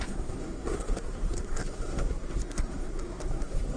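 Fountain pen writing cursive on notebook paper: a Parker Jotter medium nib in a Moonman (Majohn) Ti500 titanium pen, scratching softly with small ticks at each stroke.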